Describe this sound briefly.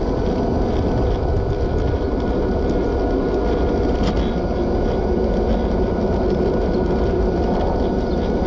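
Steady wind rumble on the microphone of a camera moving along a bike lane, with a constant whine of several steady tones underneath.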